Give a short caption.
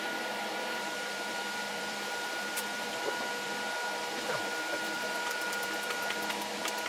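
Steady hum of a running motor with several held tones.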